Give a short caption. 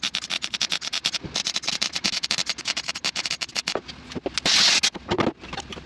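Wire-feed MIG welder crackling in stop-start runs, welding thin sheet-steel floor seams and plug welds, with short pauses between beads.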